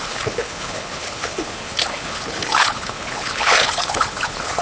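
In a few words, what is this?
water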